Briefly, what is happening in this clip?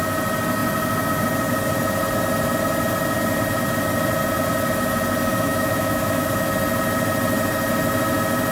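Helicopter engine and rotors running steadily in flight, heard from inside the cabin: a constant low rumble with a steady two-note whine over it.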